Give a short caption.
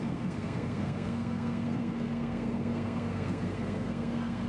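Cabin running noise of a Soekarno-Hatta Airport Rail Link electric train at speed: a steady rumble of wheels on rail with a constant low hum.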